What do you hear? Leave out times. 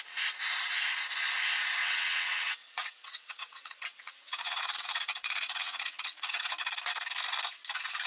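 Wooden crate surface being scrubbed by hand in several long bouts, a rasping rub with scattered sharp clicks and clinks between strokes.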